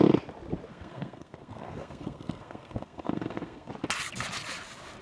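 Wind buffeting the microphone, with scattered small knocks of handling aboard an inflatable boat; a brighter rush of noise sets in about three and a half seconds in.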